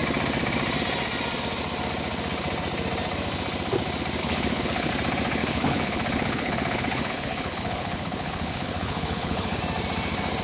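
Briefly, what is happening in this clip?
Homemade bandsaw mill running continuously, its blade sawing through teak over the steady hum of the machine's drive. The high hiss of the cut comes and goes several times as pieces are fed through.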